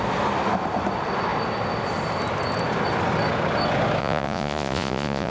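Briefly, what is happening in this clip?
Road traffic with heavy lorries: diesel trucks and cars driving past, engines and tyre noise blending into one steady noise.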